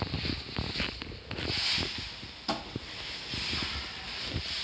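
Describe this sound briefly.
Handling noise from a handheld camera on the move.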